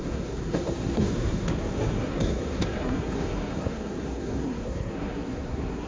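Pad printing machine for oil caps running with a steady mechanical hiss and rumble. About six sharp clicks and knocks of its mechanism come in the first half, the loudest about a second in.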